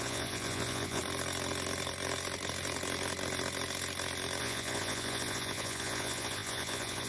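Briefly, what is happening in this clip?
Cordless rotary hammer drilling into brick with a masonry bit, running steadily in hammer mode.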